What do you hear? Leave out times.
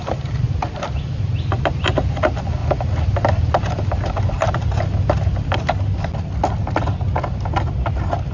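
Small screwdriver driving screws into a plastic toy ambulance chassis, with irregular sharp clicks and taps of the tool and the handled plastic parts over a faint low rumble.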